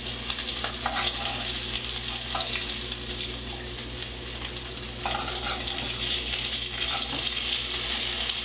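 Oat-coated herring frying in a pan of hot oil: a steady sizzle.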